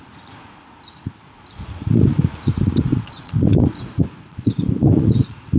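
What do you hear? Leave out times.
Keyboard typing.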